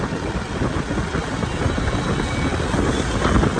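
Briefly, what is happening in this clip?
Road and traffic noise heard while riding on a two-wheeler.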